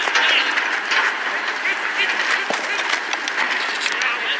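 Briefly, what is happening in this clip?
Players' shouts and calls carrying across an outdoor soccer pitch in repeated bursts, with a steady background hum of open-air noise.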